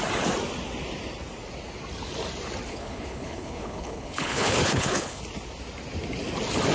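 Small waves washing onto a sandy beach, with a louder wash breaking about four and a half seconds in and another just before the end.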